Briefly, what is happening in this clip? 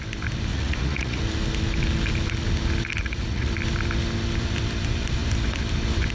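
Suzuki GSX-R1000 inline-four engine running under way.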